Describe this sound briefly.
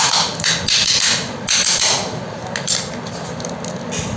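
Parts of a dismantled angle grinder and a screwdriver being handled on a hard tiled floor.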